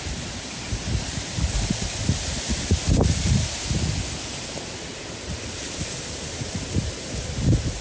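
Rice plants rustling against the camera as it moves among the stalks, with wind and handling noise on the microphone. Scattered soft knocks, the loudest a little over two and a half seconds in and another near the end.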